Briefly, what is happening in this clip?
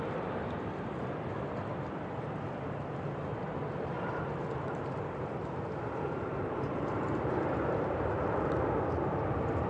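Jet airliner engines.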